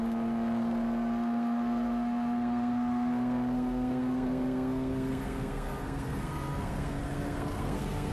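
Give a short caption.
BMW E46 M3's S54 straight-six, heard from inside the cabin, at full throttle on track.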